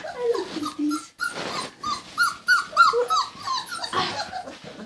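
Three-week-old puppies whimpering: a quick run of short, high, arched squeaks, about three a second, after a lower falling whine near the start.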